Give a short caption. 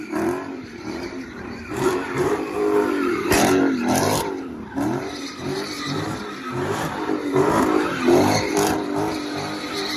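Straight-piped Dodge Charger 392's 6.4-litre HEMI V8 revving up and falling back over and over while doing donuts, with the rear tyres spinning and squealing on the pavement. A few sharp cracks stand out among the revs.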